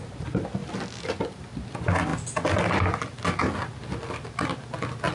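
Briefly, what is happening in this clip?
A kitten shifting about in a felt cat cave: irregular soft ticks and scratches against the felt.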